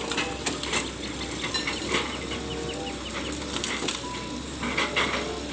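Diesel engines of log-grapple excavators running with a steady low hum while timber logs knock and clatter against each other as they are grabbed and moved. A run of short high chirps sounds about one and a half to two and a half seconds in.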